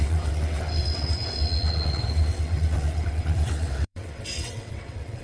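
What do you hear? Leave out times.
Loaded ore hopper cars rolling past on steel rails.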